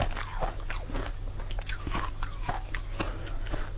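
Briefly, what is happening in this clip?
Close-up biting and chewing of crunchy purple cubes: a run of crisp crunches and clicks, with several louder bouts of crunching, over a steady low hum.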